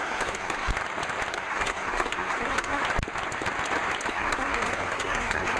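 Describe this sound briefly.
Theatre audience applauding, a dense steady clapping that stops abruptly at a cut.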